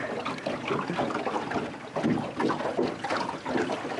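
Irregular rustling and crackling from handling: camouflage clothing and cedar boughs brushing against the camera close to the microphone.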